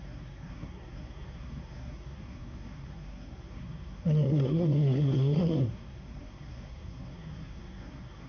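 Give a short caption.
Miniature dachshund snoring loudly in its sleep.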